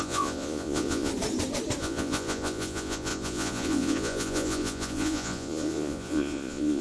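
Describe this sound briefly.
Domestic pigeons cooing, a steady run of low, repeated coos.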